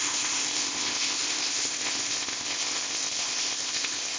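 Breaded Alaskan pollock fillets sizzling steadily in hot oil in a nonstick frying pan.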